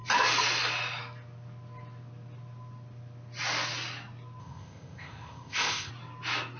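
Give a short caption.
A weightlifter's sharp, forceful breaths while bent over the loaded barbell, bracing before a max-effort deadlift. There are about six noisy breaths at uneven gaps.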